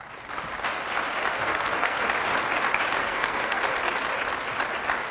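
Audience applauding, building up within the first second and tapering off near the end.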